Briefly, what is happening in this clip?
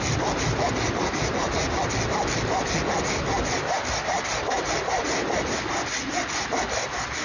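Hand pruning saw cutting through a log.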